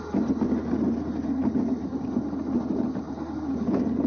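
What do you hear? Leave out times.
Razor Crazy Cart's electric drive motor whining.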